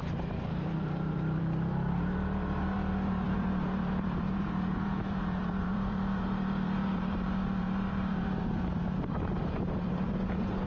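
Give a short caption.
Side-by-side UTV engine running at low speed through sand, heard from the cab.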